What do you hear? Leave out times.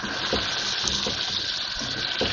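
Beef pieces and ginger-garlic paste frying in hot oil in a pot, a steady sizzling hiss that swells now and then, with light knocks and scrapes from a wooden spoon stirring them.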